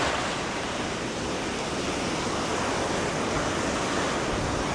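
Ocean surf breaking and washing up the beach, a steady wash of noise, with wind buffeting the microphone.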